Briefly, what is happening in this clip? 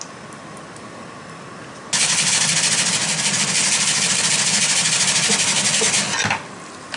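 Metal spoon clinking and knocking against a ceramic baking dish and pot while rice and mapo tofu are served, a handful of sharp taps.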